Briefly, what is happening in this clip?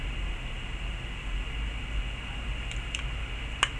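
Steady low hiss of room tone.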